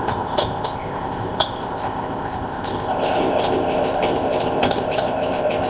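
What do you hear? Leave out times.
Metal wok ladle scraping and clanking against an iron wok as cabbage and noodles sizzle over a strong gas burner, with the burner's steady rush underneath.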